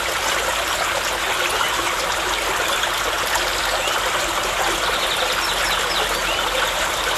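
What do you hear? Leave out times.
Small waterfall cascading down a rock face: a steady, even rush and splash of falling water.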